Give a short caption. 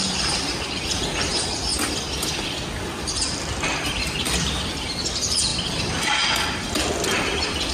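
Dairy cowshed background noise: scattered sharp clicks and knocks among cattle, with short rustling noises.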